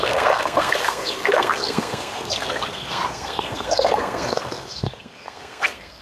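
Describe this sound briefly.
Legs in chest waders wading through a shallow river, water splashing and swishing around them with each step.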